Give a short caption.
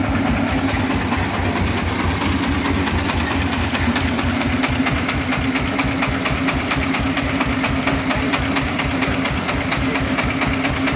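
Single-cylinder diesel engine of a công nông three-wheeled dump truck running steadily with a rapid, even chugging as the truck is driven slowly into position to tip its load.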